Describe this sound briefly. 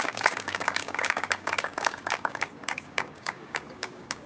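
Audience applauding.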